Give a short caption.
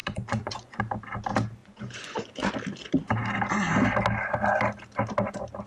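Things being rummaged through and handled on a cluttered workbench: a quick run of clicks, clinks and knocks.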